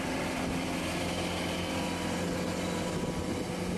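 Kubota DC-105X crawler combine harvester's diesel engine running steadily under heavy load as the machine tries to climb a steep bank, its tracks bogged in deep mud.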